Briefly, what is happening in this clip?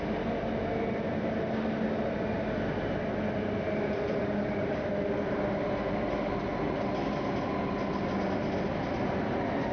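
Singapore MRT electric train heard from inside the car running through a tunnel: a steady rumble of wheels on rail with motor whine.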